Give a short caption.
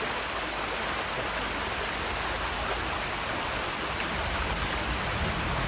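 Steady outdoor ambient hiss, even and unbroken.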